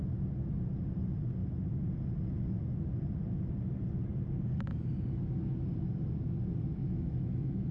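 Steady low roar inside the cabin of a Boeing 747 climbing out after takeoff: engine and airflow noise heard from a window seat. There is one brief click a little before five seconds in.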